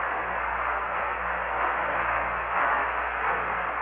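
Steady radio static from the Apollo 11 air-to-ground voice link, an even, narrow-band hiss with a faint low hum underneath, heard on the open channel between the crew's landing callouts.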